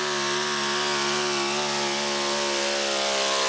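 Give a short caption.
Pro Stock 4x4 pulling truck's big-block V8, running a single four-barrel carburettor, at full throttle dragging a weight-transfer sled.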